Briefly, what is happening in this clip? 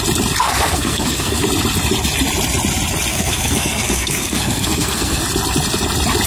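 Water trickling and pouring steadily into a lined fish-farm pond, with three brief splashes as fish stir at the surface.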